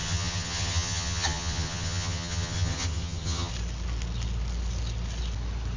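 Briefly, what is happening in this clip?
Pork longganisa sausages sizzling on a hot grill grate, with sharp clicks of metal tongs against the sausages and grate as they are turned and lifted off.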